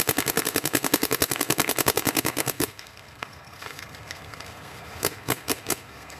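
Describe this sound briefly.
Dye DM11 electropneumatic paintball marker firing long, rapid strings of shots.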